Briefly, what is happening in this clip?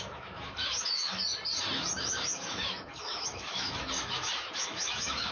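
Gouldian finch chicks giving hungry begging calls at feeding time.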